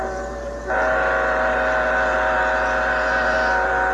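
Locomotive air horn sounding a steady chord of several tones. One blast cuts off just after the start, and after a short break a long blast holds for about three and a half seconds. A constant low hum runs underneath.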